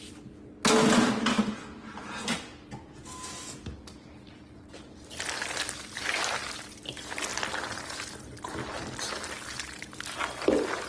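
A spoon stirring and tossing mayonnaise-dressed penne in a large stainless steel bowl, with wet, squelching scrapes. There is a loud clank about half a second in and a sharper knock near the end.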